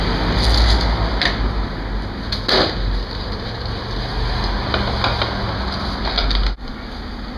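Plastic clicks and knocks from handling a snow foam lance and its bottle, with one sharp click a little under three seconds in, over a low rumble.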